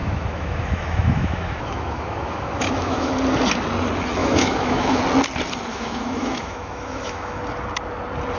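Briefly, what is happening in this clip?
Mountain bikes riding a dirt trail: tyres rolling over the ground and the bikes rattling, with a few sharp knocks.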